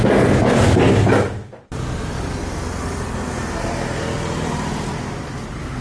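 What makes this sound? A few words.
background noise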